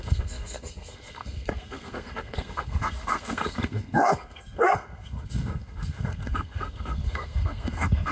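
Bernese Mountain Dogs panting close up, with two short, loud barks in quick succession about halfway through.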